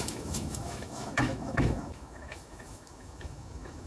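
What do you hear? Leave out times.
Sharp wooden knocks as a wooden cross brace is knocked into place against a timber frame post: three in quick succession.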